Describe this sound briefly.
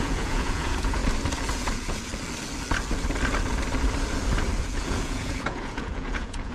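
Mountain bike descending a dirt singletrack: wind rushing over the helmet-camera microphone and tyres rolling on dirt, with frequent rattles and knocks from the bike over bumps.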